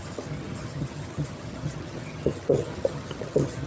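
Marker pen writing on a whiteboard: a run of short squeaks and taps from the pen strokes, sparse at first and coming thicker in the second half.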